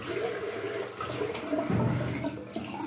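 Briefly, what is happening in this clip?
Water running from a bathroom tap into the sink, with irregular splashing as the face is wetted between shaving passes.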